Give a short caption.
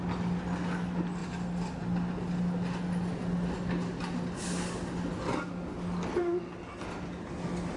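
SEPTA Kawasaki light-rail trolleys running on curved street track.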